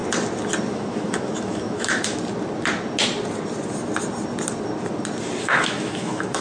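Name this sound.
slime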